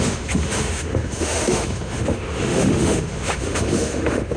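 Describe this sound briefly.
Fabric seat cover rustling and scraping in irregular strokes as it is pulled and worked down over a truck's rear seat back, a tight fit.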